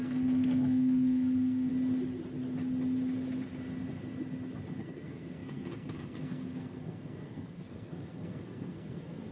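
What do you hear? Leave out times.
Low Native American-style flute holding one long note that slowly fades away. After a pause a new note begins, steps up a little in pitch and is held, over a faint noisy background.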